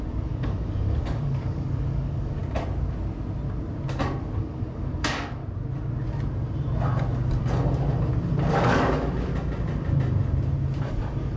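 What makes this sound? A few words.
power tool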